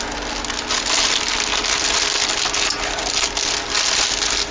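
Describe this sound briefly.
Thin plastic bags crinkling and rustling in irregular bursts as a bagged jersey is handled and unwrapped, over a steady low electrical hum.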